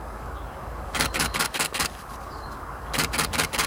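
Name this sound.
camera shutter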